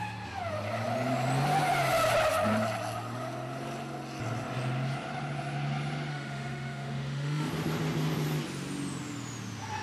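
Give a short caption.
MAN racing truck's diesel engine revving hard, its pitch climbing and dropping again and again, while its tyres slide and squeal.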